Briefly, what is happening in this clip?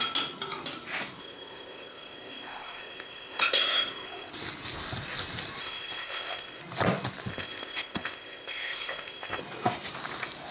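Wooden rolling pin rolling out dough, a soft rubbing noise with scattered knocks and clatters as the pin bumps and is handled against the work surface.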